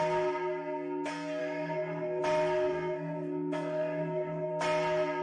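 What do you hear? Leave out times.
The parish's largest church bell, tuned to E-flat and recast by Capanni in 1952, swung by rope in a full peal.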